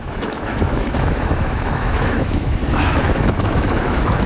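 Wind rushing over the camera's microphone as a mountain bike rolls along a rocky dirt trail, with steady low rumble from the tyres on loose gravel and a few light rattles from the bike.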